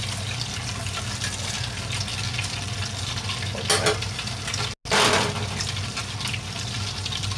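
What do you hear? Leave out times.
French toast frying in butter in a cast iron pan: a steady, crackling sizzle.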